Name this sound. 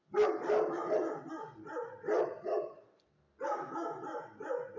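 dog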